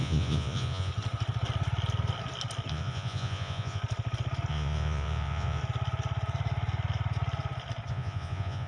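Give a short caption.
A motorcycle engine running steadily at low speed.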